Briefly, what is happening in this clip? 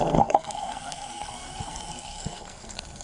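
Scuba diver breathing through a regulator, heard through the underwater camera housing: four long bursts of bubbling exhalation, with quieter hissing inhalations between them that carry a faint high whistle.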